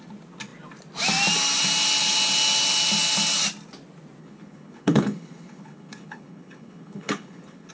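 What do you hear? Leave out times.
Green Bosch cordless screwdriver backing out screws from a cooler assembly.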